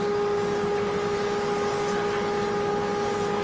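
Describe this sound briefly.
Drum sander running steadily with its conveyor feeding cabinet door frames under the sanding drum: a steady machine hum and whine over a rushing noise.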